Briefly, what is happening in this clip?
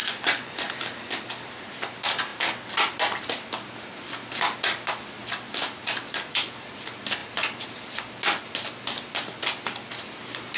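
A deck of tarot cards shuffled by hand.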